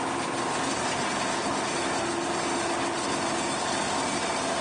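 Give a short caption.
Large Hitachi tracked wood crusher running under load, its engine droning steadily while tree stumps and logs are shredded in its feed hopper, with scattered sharp cracks and crunches of splintering wood.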